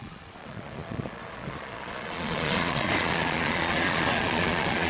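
A low, gusty rumble at first. Then, about two and a half seconds in, the loud, steady rush of an ICE high-speed train passing close at speed.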